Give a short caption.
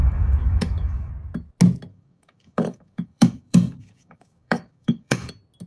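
Water running while mushrooms are rinsed in a metal strainer.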